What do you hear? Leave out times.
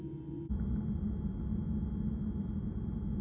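Airliner cabin sound, first a steady low hum while the aircraft sits on the ground being de-iced.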